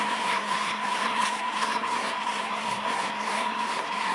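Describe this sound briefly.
Brackett model HD tape-binding (padding) machine running steadily as it carries pads through and applies pressure-sensitive tape to their spines: a constant mechanical hum with a steady whine and a regular clicking from the feed mechanism.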